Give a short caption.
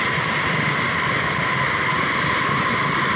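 Ridable live-steam miniature steam locomotive running on its track and hissing steam, with a steady high tone through the hiss. It grows gradually louder as the engine comes closer.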